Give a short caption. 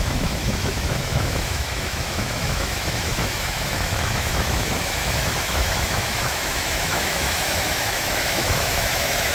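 Mountain river rushing steadily over rock cascades.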